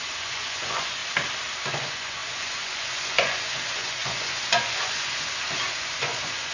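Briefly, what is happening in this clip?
Chicken pieces sizzling in a hot skillet, with a steady frying hiss.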